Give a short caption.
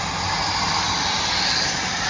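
Small hand plane shaving a wooden wing leading edge with a light touch, a faint, steady scraping hiss with a low hum underneath.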